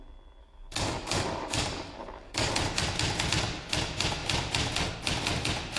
desk, mladinska, maribor - typewriter and radio
writing ”the future” text, few minutes fragment ...